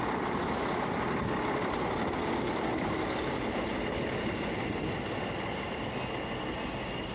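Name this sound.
traffic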